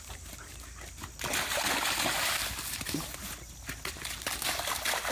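Golden retriever puppy splashing and scrabbling through a muddy puddle, a dense burst of splashing about one and a half seconds in that lasts about two seconds, followed by lighter scattered rustles and steps in the wet grass.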